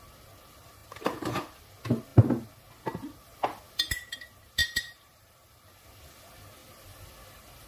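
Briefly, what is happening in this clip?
A metal spoon stirring and knocking against a stainless steel pot in irregular clusters of clinks.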